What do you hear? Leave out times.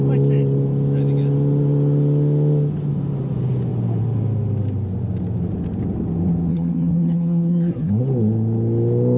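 Mk7 VW Golf GTI's turbocharged 2.0-litre four-cylinder heard from inside the cabin under hard driving. The engine note climbs steadily in pitch as the car pulls through the gears, dropping back at each shift or lift, several times over.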